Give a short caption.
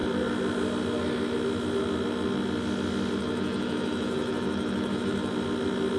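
Steady hum with several held tones, unchanging throughout, coming through an old CRT television's speaker.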